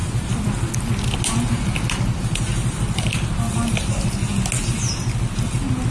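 A street cat chewing and tearing at raw meat: irregular wet clicks and smacks of its jaws, a few sharper ones standing out against a steady low hum.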